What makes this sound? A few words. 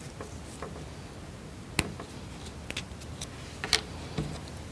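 wooden parts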